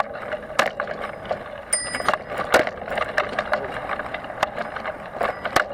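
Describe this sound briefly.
Mountain bike ridden fast down a bumpy dirt trail: steady tyre and wind rush with frequent sharp knocks and rattles from the bike over roots and bumps, and a couple of short high rings.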